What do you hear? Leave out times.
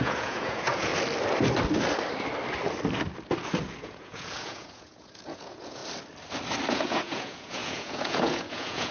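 Plastic packaging crinkling and rustling in irregular bursts as a new radiator is lifted out of its foam-padded shipping box and unwrapped from a silver plastic bag.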